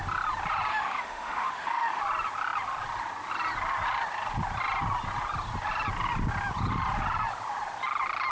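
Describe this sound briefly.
A large flock of sandhill cranes calling continuously, many rolling, bugling calls overlapping into a dense chorus.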